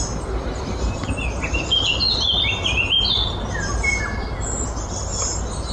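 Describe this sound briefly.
Birds calling outdoors.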